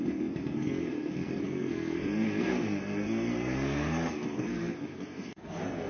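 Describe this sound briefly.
Loud, modified Yamaha RX135 single-cylinder two-stroke engine running and being revved, its pitch swooping up and down again and again as the motorcycle gets under way.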